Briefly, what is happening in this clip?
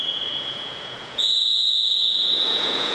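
Start signals for a swimming race.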